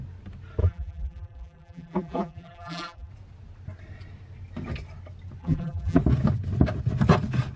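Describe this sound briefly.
Handling noise from plumbing parts: scattered clicks and rubbing as a chrome SharkBite push-fit valve and PEX pipe are handled.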